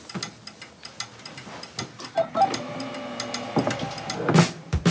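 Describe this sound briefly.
Irregular clicks and knocks of a person shifting onto an Omeo self-balancing wheelchair and handling its frame and controls.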